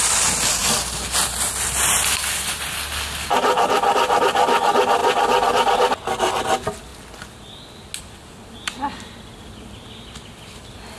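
Footsteps crunching through dry leaf litter and twigs, then a saw cutting through a dead log in quick, even rasping strokes for a couple of seconds, about three and a half seconds in, followed by a few light clicks and snaps of wood.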